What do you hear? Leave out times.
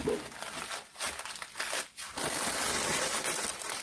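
Small plastic zip bags of diamond-painting drills crinkling and rustling as they are handled, stacked and slid into a larger clear plastic bag, in irregular stretches broken by short pauses.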